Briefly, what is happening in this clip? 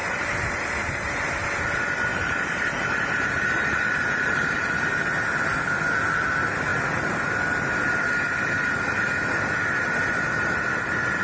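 Electric angle grinder with a small cutting disc running and cutting into a steel flat bar, a loud steady whine.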